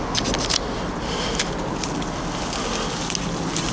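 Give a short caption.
Footsteps crunching through dry leaf litter and twigs, with irregular crackles and snaps of undergrowth and branches brushing past.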